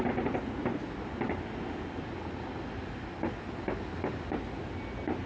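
Distant fireworks going off over a steady low rumble. A quick run of crackles comes at the start, then a few more scattered bangs, some in pairs, from about three and a half seconds on.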